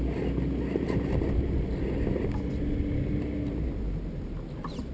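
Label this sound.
RC crawler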